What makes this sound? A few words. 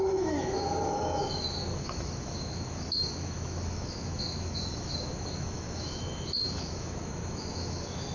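howler monkey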